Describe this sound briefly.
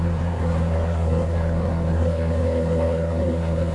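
Skid-steer loader's engine running steadily, heard from inside its cab as it drives, with a constant high whine over the low engine hum.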